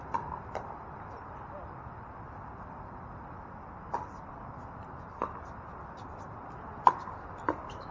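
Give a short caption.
Pickleball paddles hitting the hard plastic ball during a rally.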